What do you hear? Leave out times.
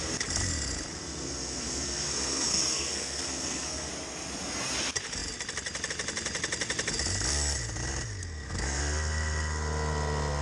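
Rotax Junior two-stroke kart engines running at idle.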